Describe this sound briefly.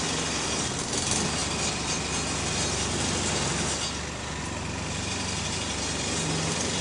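Inside a moving bus: the engine runs with a steady low drone while interior panels and fittings rattle continuously from its vibration, easing off briefly a few times.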